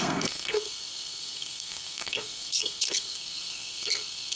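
A handful of short, sharp clicks and light taps, spaced a second or so apart with quiet between: hand tools and small metal parts being picked up, handled and set down on a workbench.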